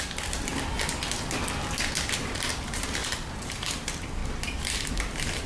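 A crunchy snack being chewed close to the microphone: a steady run of small, dry crackling crunches.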